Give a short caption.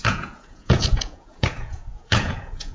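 A leather football being kicked against a house wall over and over: many sharp, irregular thuds of foot on ball, ball on wall and ball bouncing on the ground.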